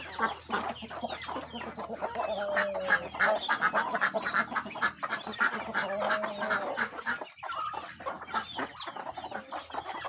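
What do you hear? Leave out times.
A mixed backyard flock of chickens and ducks feeding, with a dense, steady chatter of clucking.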